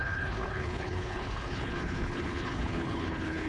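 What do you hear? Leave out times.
2020 Kawasaki Ninja 400's parallel-twin engine running hard at racing speed, its note rising and falling as the rider accelerates and shifts through corners. It runs over steady wind rush on the bike-mounted camera.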